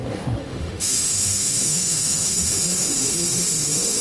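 A steady, high-pitched hiss that starts abruptly about a second in and holds level for several seconds.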